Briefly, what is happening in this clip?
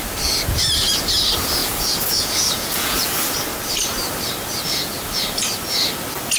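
Lewis's woodpecker nestlings begging from the nest hole.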